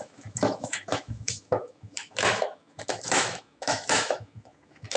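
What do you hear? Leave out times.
Plastic shrink wrap crinkling and cardboard trading-card boxes rustling as they are unwrapped and opened, in a run of irregular crackles.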